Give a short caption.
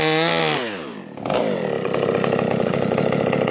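Husqvarna two-stroke chainsaw cutting through logs.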